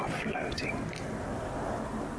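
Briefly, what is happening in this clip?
Close-miked whispering in two short stretches.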